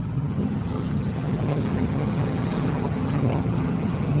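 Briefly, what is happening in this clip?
Lorry engine and road noise heard from inside the cab while driving.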